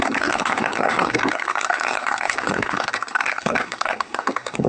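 Small crowd applauding: many hands clapping in quick, dense, irregular claps that thin out a little near the end.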